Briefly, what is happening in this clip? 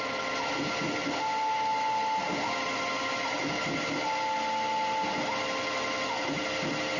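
CNC-converted Grizzly G0602 lathe running with the spindle turning and a steady motor whine, while its stepper drive cycles over and over: a level whine.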